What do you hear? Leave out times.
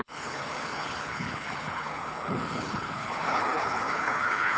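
Jet engines of a rear-engined regional jet climbing out after takeoff, a loud steady rushing noise.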